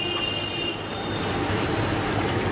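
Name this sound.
traffic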